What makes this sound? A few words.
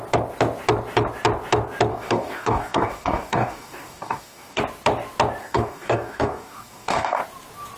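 hammer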